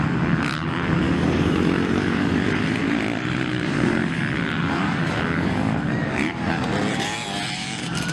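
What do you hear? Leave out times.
Motocross dirt-bike engines racing, revving up and dropping back again and again as the riders work the throttle.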